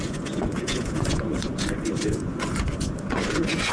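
Fingers handling balsa wood: faint, irregular small clicks and scrapes as a balsa tab glued to a hinge is worked at and picked loose.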